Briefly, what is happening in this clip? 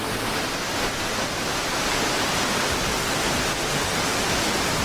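Loud, steady rushing of a waterfall and its stream tumbling over boulders into a plunge pool.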